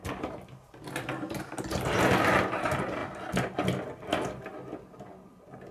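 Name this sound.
construction toy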